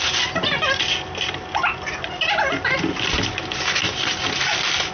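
Backing paper crinkling as it is peeled off skateboard grip tape, with hands rubbing and pressing the rough, sandpaper-like grip tape onto the deck. The result is an irregular, scratchy rustling.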